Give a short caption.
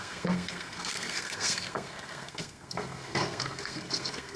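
Scattered knocks, scrapes and clothing rustle from people clambering through a concrete bunker entrance while a phone is handled.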